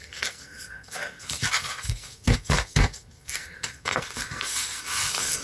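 Paper rustling and crinkling as a small booklet of folded paper envelopes is handled, flexed and smoothed flat, with a few short sharp clicks of paper about halfway through.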